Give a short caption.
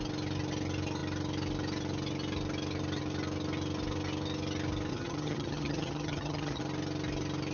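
Motor of a small fishing boat running at a steady speed: a loud, even drone that holds one pitch throughout.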